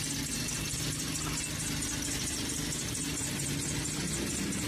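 Toyota Vios engine idling while its serpentine accessory-drive belt squeaks in a fast, even chirp ("két két két"). The squeak comes from a worn, hardened belt that is due for replacement.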